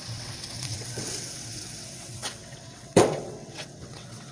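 Meat sizzling faintly on a Weber gas grill, with a single sharp knock about three seconds in and a couple of softer clicks around it.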